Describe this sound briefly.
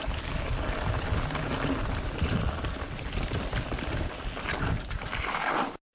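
Mountain bike riding fast down a dirt singletrack: tyres rolling over dirt with a steady low rumble, and the bike rattling and knocking over bumps.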